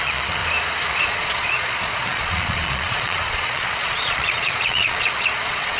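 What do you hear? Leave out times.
Outdoor park ambience.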